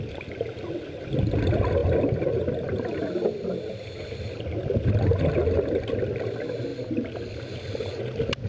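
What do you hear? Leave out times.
Scuba regulator breathing heard underwater.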